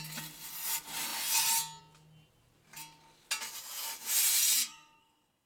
Sound effects > Objects / House appliances
Shovel cling
riding the shovel Recorded with zoom H2n, edited with RX
metal, metallic, shovel